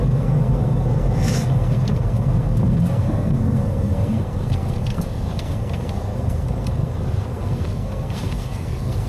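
Ford Fiesta heard from inside the cabin, its engine and tyres giving a steady low rumble as it creeps across a car park. The rumble drops about four seconds in as the car slows. There is a brief hiss early on and scattered light clicks and rattles throughout.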